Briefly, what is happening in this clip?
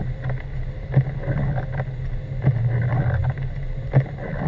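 Car cabin noise while driving on a snow-covered road: a steady low rumble of engine and tyres.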